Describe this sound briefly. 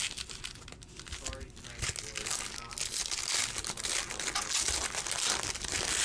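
Foil wrappers of 2017-18 Panini Donruss Optic basketball card packs being torn open and crinkled by hand: an irregular run of crinkling and tearing rustles with short pauses between.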